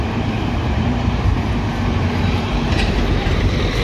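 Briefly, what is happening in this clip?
Diesel bus engines running as buses pull in to and move off from a stop.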